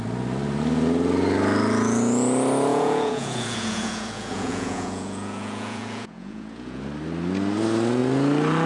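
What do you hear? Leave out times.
Several cars accelerating hard one after another, each engine rising in pitch and dropping back at every gear change before climbing again.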